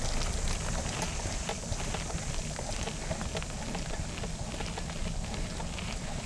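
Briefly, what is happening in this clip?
Mountain bike rolling along a crushed-gravel trail: tyres crunching over the gravel with many small ticks and clicks, over a steady low rumble.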